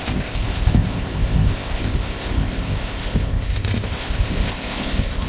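Heavy rain drumming on a moving car's windshield and body, a steady hiss over a continuous low rumble.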